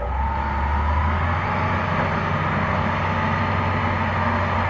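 Hitachi Zaxis 350 excavator's diesel engine and hydraulics coming up to a steady working drone about a third of a second in, with a faint rising whine, as the machine swings its upper body round.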